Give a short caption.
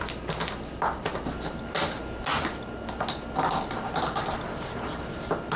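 Poker chips clicking against each other as they are counted and stacked by hand: irregular sharp clicks, sometimes several in quick succession, with short pauses between.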